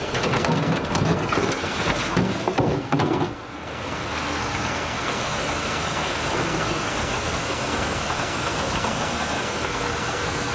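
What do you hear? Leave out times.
Water rushing and splashing as boiled thin wheat noodles are drained in a plastic colander and rinsed by hand in a basin of running water, with a steady rushing noise throughout.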